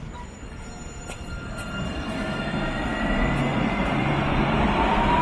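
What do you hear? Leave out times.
Nottingham Express Transit light-rail tram running past close by.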